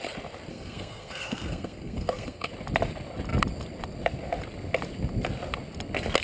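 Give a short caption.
Roller-hockey skating heard close up: skate wheels rolling over the rink surface and wind rumbling on the microphone, with frequent sharp clacks of sticks and puck.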